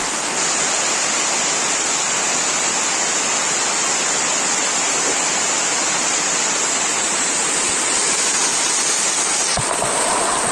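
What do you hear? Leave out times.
Steady rushing noise of flowing water.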